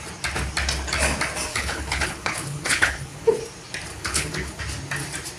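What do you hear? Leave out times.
Dog scratching and pawing at a wooden door, its claws making rapid scraping taps with dull thumps against the door, asking to have it opened. The noise comes in two bouts.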